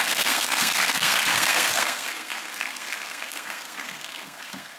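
Congregation applauding, loudest in the first two seconds and then dying away.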